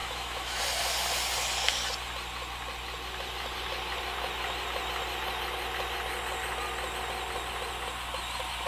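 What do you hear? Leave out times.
Belt grinder running steadily with a fine 5X Norax polishing belt of about 1200–1300 grit, as a knife edge is polished toward a mirror finish.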